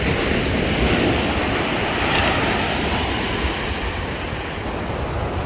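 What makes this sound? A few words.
sea waves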